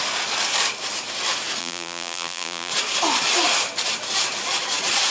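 Irregular scuffing and rustling of feet and bodies moving on a trampoline mat during play-wrestling, with a couple of short grunts or exclamations.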